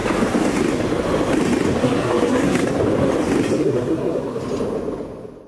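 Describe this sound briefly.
Freight train of container well cars passing at speed, a steady rush of steel wheels on rail.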